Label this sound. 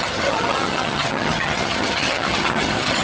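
steam locomotive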